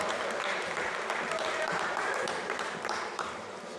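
Audience applause for a graduate crossing the stage, heard as a dozen or so separate hand claps over a light spatter, thinning out and dying away near the end. A held cheering voice trails off at the start.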